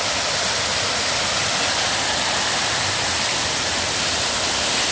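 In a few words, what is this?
waterfall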